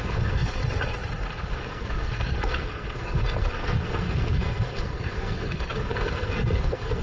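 Mountain bike riding over a rocky dirt trail, heard through a handlebar-mounted action camera: steady wind rumble on the microphone with rattling from the bike and a sharp knock about two and a half seconds in.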